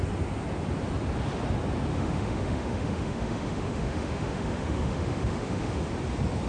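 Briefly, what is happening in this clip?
Ocean surf, waves breaking and washing up the shore in a continuous rush that swells and eases.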